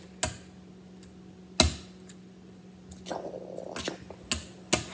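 Tech Deck fingerboard clacking against a granite countertop: a series of sharp, irregularly spaced clacks, with softer tapping around the middle, over a faint steady hum.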